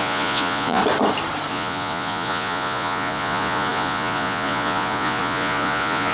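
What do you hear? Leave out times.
A hand working in a clear plastic bucket of water, with light water movement and a few sharp plastic knocks.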